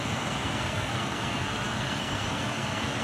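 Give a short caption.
Crane truck's engine running steadily, with a few small knocks now and then.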